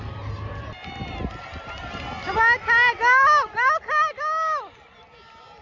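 A spectator's high-pitched voice shouting encouragement at a sprint race, about six loud yells in quick succession starting about two and a half seconds in, over a faint background of crowd voices.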